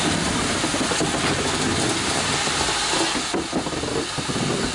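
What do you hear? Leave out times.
Great Western steam tank locomotive and its coach rolling past.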